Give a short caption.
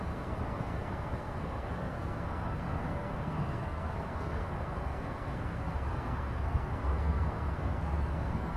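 RTD light rail train running through the downtown street loop, a steady low rumble mixed with street traffic.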